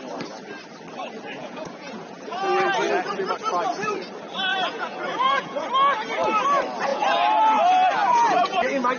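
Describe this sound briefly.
Footballers shouting and calling to each other across an open pitch during play.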